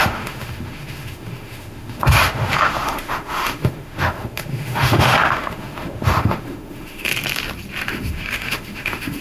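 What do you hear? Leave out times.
Hands crumbling and crushing crispy chunks of gym chalk and cornstarch: irregular dry crunches and crackles.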